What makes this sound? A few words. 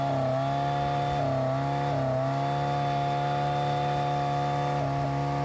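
boat engine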